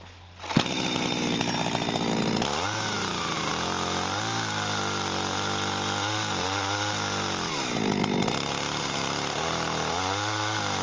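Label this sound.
chainsaw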